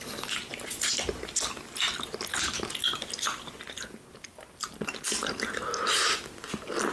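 Chewing steamed clam meat: soft, scattered mouth clicks and smacks, with a brief lull about halfway through.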